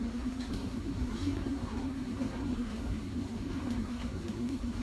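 Microwave oven running with a steady low hum, with a few faint clicks from kitchen handling.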